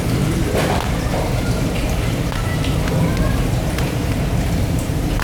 Houliao Elementary School, Fangyuan Township - In the kitchen
The wind and the sound of plastic sheeting, Kitchen sounds, Zoom H6